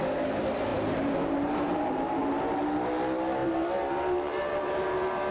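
Racing motorcycle engine at high revs under load. Its pitch climbs slowly for about five seconds, then holds steady.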